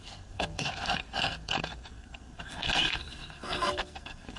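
Intermittent hand-work noises at an engine's open water pump housing: two sharp clicks about half a second in, then short scrapes, the loudest about three seconds in.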